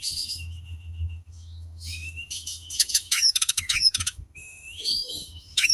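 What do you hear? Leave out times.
Oriental magpie-robin singing.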